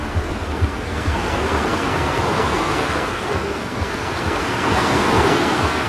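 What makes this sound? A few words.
sea waves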